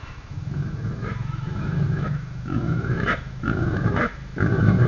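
Wild boar grunting and growling: a low, rough run of grunts, with a few sharper, louder calls in the second half.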